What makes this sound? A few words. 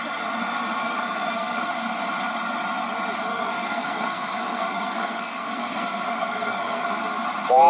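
steam locomotive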